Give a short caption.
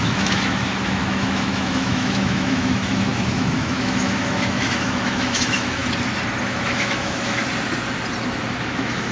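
Diesel engine of a Sumitomo SH210 hydraulic excavator running steadily with a low hum as the machine digs and swings.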